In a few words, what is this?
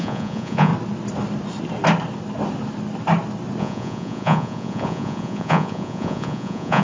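clothes dryer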